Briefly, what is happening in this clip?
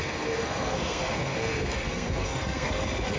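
Freight cars rolling past close by: a steady rumble of steel wheels on rail.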